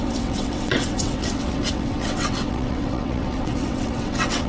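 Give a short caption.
A large chef's knife sawing back and forth through a cooked beef joint on a wooden cutting board: faint rasping strokes.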